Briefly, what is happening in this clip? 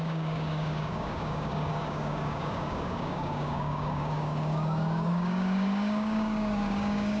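Proton Waja's engine running hard on track, heard from a front-bumper microphone. Its note holds steady for stretches and dips and climbs a few times, under heavy wind and road rush.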